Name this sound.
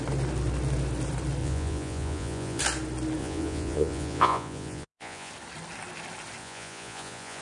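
spatula stirring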